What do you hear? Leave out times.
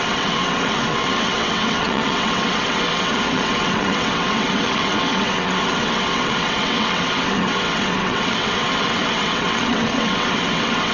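Metal lathe running with a steady motor hum and gear whine.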